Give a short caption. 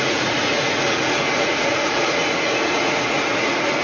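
FMB Jupiter automatic metal-cutting bandsaw running, its blade and drive motor giving a steady noise with a hum.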